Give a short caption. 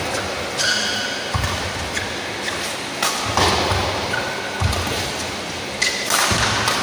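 Badminton rally: sharp cracks of rackets striking the shuttlecock, about three in all, with dull thuds of players' feet landing on the court and short squeaks of shoes on the floor.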